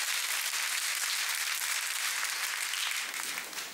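Audience applauding, an even patter of many hands that fades away toward the end.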